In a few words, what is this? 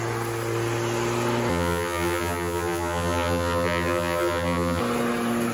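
electric lawnmower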